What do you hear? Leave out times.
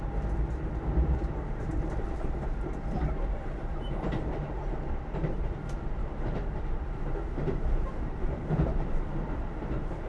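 Keisei AE100 electric train running, heard from inside a passenger car: a steady rumble of wheels on rail with clicks at rail joints.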